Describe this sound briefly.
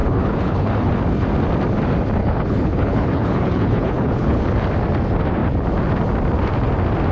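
Yamaha XSR125's single-cylinder four-stroke engine running while the bike is ridden, with heavy wind noise on the microphone.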